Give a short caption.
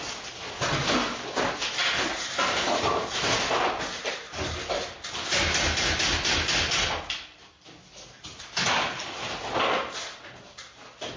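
Hammering and knocking on a wooden ceiling frame being stripped: irregular blows.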